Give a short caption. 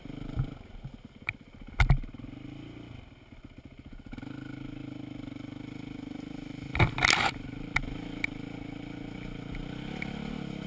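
Enduro dirt bike engine running at low revs.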